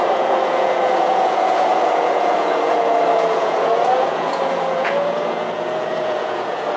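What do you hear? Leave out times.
Inside a MAN Lion's City G articulated city bus under way: the drivetrain runs with a whine whose pitch slowly rises and falls with road speed.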